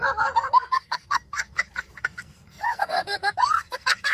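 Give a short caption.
Laughter in short, quick bursts.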